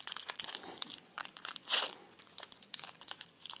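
Plastic wrapper of a sour gum stick crinkling and tearing in the fingers as it is worked open with difficulty: irregular crackles, the loudest about two seconds in.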